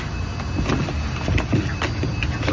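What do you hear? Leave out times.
Patterdale terrier splashing and scrambling in a plastic tub of water.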